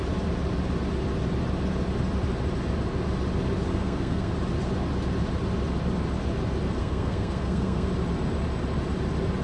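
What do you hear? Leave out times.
A 2008 New Flyer transit bus's engine running steadily as the bus drives along, heard from inside the passenger cabin.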